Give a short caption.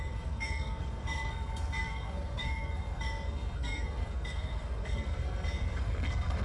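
Diesel-electric freight locomotives rolling past at low speed.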